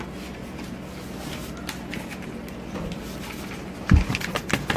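Cheese-powder packets rustling as they are shaken out over macaroni in a steel pot, with a thump about four seconds in and then a quick run of taps and clicks.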